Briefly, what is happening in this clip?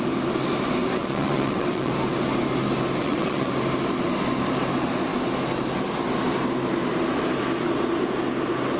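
Boeing 747-8F freighter taxiing past, its four GEnx jet engines running at taxi power: a loud, steady jet hum with low tones over a broad rushing hiss.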